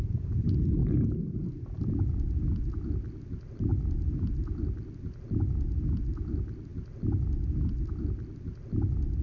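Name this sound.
underwater water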